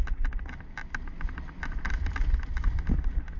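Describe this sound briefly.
Mountain bike descending a dirt forest singletrack: tyres running over dirt and roots, with many sharp rattles and knocks from the bike over rough ground. A constant low rumble from the ride's vibration and wind runs underneath.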